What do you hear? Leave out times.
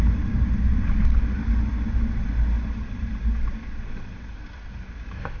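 Motorcycle riding along a street: the engine runs steadily with a low wind rumble on the microphone.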